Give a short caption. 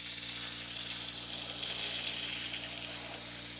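Air-powered engine cleaning gun spraying compressed air and degreaser onto a bare engine block: a loud, steady hiss, with a steady low hum underneath.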